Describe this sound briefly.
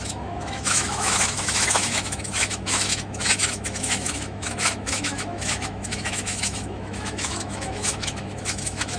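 Aluminium foil crinkling and rustling as a foil-wrapped food packet is pulled open by hand, an irregular run of sharp crackles over a steady low hum.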